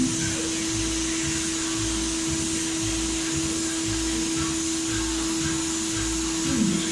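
Graco HVLP paint sprayer running: the turbine's steady whine under the hiss of air and shellac-based primer leaving the spray gun.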